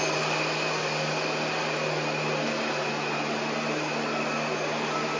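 Steady machine drone: a constant low hum under an even hiss, with a faint high steady tone, unchanging throughout.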